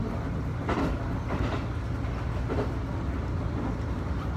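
Diesel railcar running at speed, heard from inside the passenger car: a steady low rumble of engine and wheels on the track, with a few clacks of the wheels over rail joints, the strongest about a second in.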